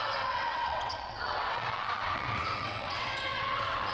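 Indoor volleyball rally: the ball being struck, sneakers squeaking briefly on the gym floor, and players calling out, all echoing in a large gymnasium.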